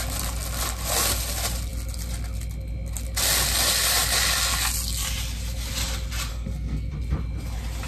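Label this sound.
plastic bag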